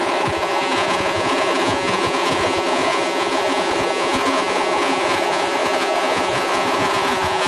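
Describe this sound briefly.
Motorboat engine running steadily at towing speed, a constant droning note over a rush of wind and water.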